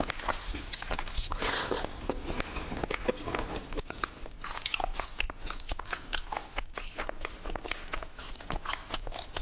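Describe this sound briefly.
Close-miked eating sounds: biting and chewing with many quick, sharp wet mouth clicks. In the later part the food being chewed is spicy gluten strips (latiao).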